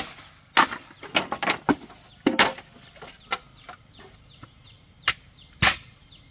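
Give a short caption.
Bamboo being chopped.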